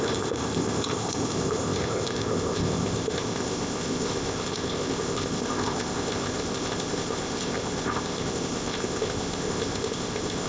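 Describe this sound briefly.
Underwater reef ambience picked up by a camera in its housing: a steady hiss with scattered sharp clicks and crackles.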